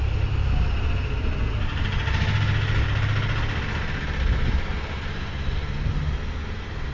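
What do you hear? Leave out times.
Steady low rumble of background road traffic.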